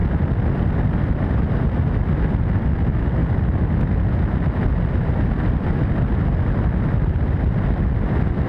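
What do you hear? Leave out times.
MD600N turbine-engined NOTAR helicopter in flight: a loud, steady rush of engine and rotor noise, heavy in the bass, mixed with wind on the microphone and unchanging throughout.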